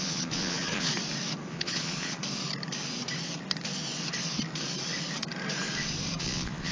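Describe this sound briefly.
Aerosol clear-coat spray can hissing steadily as a dust coat is sprayed onto an alloy wheel, with a few short breaks in the spray.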